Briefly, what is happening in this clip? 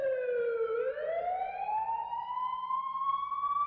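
Emergency siren wailing.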